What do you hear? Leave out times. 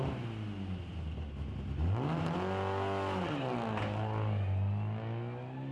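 Škoda Favorit rally car's four-cylinder engine pulling through a tight hairpin at low revs.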